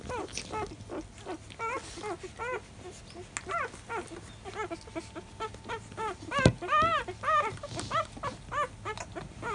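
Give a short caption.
Five-day-old Labrador retriever puppies nursing, making frequent small squeaks and grunts with soft suckling clicks, over a steady low hum.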